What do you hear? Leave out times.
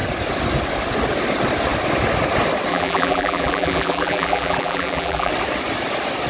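Small waves breaking and washing up on a sandy beach in a steady surf wash, with wind gusting on the microphone.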